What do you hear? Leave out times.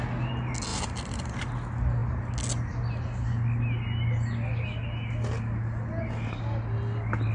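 Outdoor ambience: a steady low hum with faint chirps and a few light clicks.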